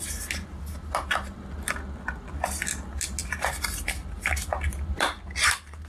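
Small cardboard packaging box handled and its flaps folded, giving irregular crisp clicks and crinkles of the paperboard.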